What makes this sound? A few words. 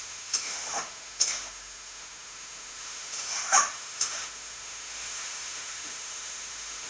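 stirring pan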